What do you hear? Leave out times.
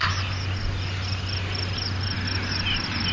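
Insects trilling in a high, fast, evenly pulsing chorus.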